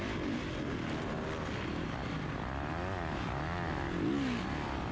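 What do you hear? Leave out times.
Motocross bike engine running hard under race conditions, its revs rising and falling over and over as the throttle opens and closes.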